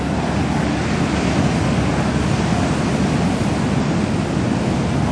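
Ocean surf breaking on a rocky shoreline: a steady, continuous rush of waves with no single crash standing out.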